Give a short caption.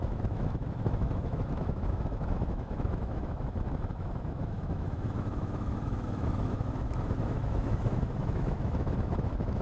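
Motorcycle running along a road, engine and riding noise steady.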